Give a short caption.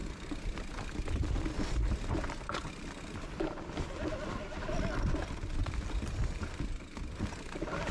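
Mountain bike being ridden over a rough forest trail.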